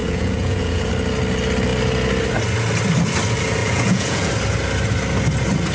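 Small boat's outboard motor running steadily under way.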